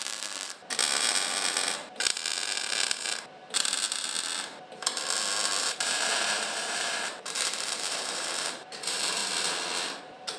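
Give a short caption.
A wire-feed welder tack-welding steel sled rails.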